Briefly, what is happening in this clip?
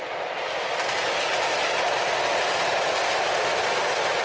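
A long freight train of open wagons rolling past, its wheels running on the rails.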